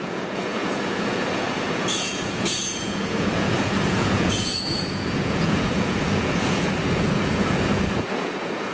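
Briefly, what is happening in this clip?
Intermodal freight train's container wagons rolling past on the rails with a steady rumble of wheels.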